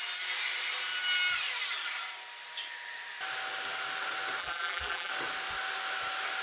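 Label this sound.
circular saw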